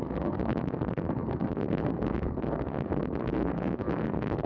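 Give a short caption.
Wind rushing over the microphone of a camera moving at about 25 mph, a loud steady rumble with crackly buffeting and some road noise.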